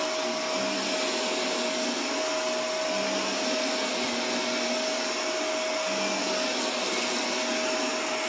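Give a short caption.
Upright bagless vacuum cleaner running steadily over carpet, with a constant high whine.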